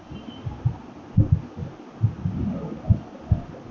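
A handful of soft, irregular low thumps from a stylus tapping and writing on a tablet screen.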